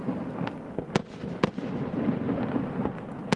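Fireworks display: about five sharp bangs of bursting shells over a continuous crackle.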